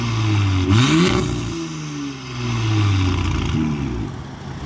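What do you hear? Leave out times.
Audi S5's turbocharged 3.0-litre V6 through an FI valved catback exhaust and downpipe.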